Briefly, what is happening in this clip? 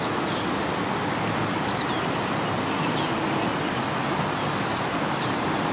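Steady outdoor ambience.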